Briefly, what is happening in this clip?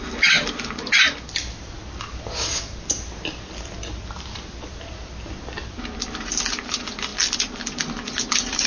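Close-miked chewing and mouth sounds of a person eating sauced loaded fries, with a metal fork scraping and crinkling in an aluminium foil tray.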